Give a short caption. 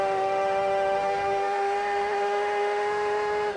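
Motorcycle engine running at steady high revs.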